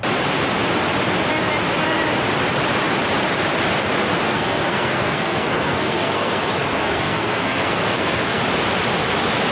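Surf washing onto a sandy beach: a steady, loud rush of breaking waves that starts abruptly about half a second in, after a moment of quiet room tone.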